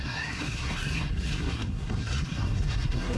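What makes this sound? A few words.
fishing reel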